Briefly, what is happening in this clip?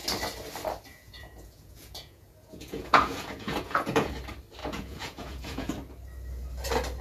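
Handfuls of chopped pickling vegetables being pushed and dropped into a large plastic jug: irregular soft knocks, rustles and rubbing against the plastic.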